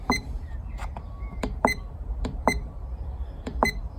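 Myenergi zappi EV charger's keypad beeping as its buttons are pressed to step through the settings menu: about four short, pitched beeps, with fainter key clicks between them.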